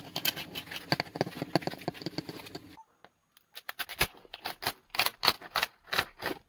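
Knife crunching through the crisp crackling skin of a roast pork roll: rapid crackles and snaps, broken by a short silent gap about three seconds in. A faint steady hum takes over near the end.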